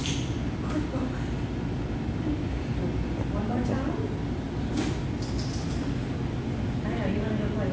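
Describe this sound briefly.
Steady low background rumble, like a ventilation fan or building hum.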